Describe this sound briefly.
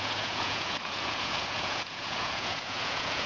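Fountain with several aerated jets splashing down into a round stone basin and spilling over its rim into a pool below, a steady, dense rush of falling water. A low hum runs underneath it, swelling and fading.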